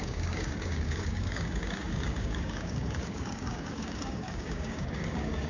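Open-air town-square ambience: a steady low rumble with faint, indistinct voices of passers-by.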